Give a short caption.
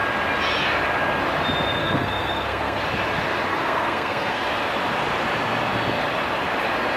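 Double-stack intermodal freight train rolling past: the container cars' wheels on the rails make a steady rumble, with a few sharp clanks and faint, thin high squeals.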